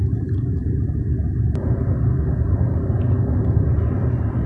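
Steady low rumble of road and engine noise heard from inside a moving car's cabin, with a small click about one and a half seconds in.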